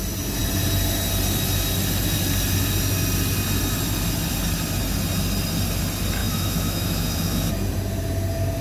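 Winnebago Journey motorhome's engine idling while the air suspension bags let their air out in a steady hiss as the Power Gear leveling system begins its auto cycle. The hiss stops near the end and a steady hum takes over, the leveling system's hydraulic pump starting to run.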